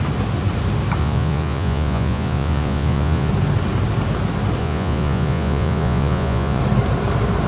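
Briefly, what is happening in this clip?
Crickets chirping at night.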